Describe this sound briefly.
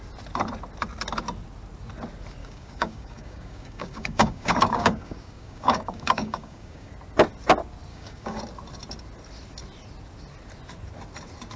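Irregular metallic clicks, taps and clanks as a screwdriver pries the adjusters off a Morris Minor 1000's rear drum brake shoes and the spring-loaded shoe is worked off the backplate.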